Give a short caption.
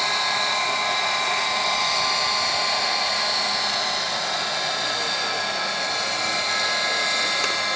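Small gas-turbine engine of a radio-controlled model helicopter running steadily in flight: a high, steady whine over a rushing hiss.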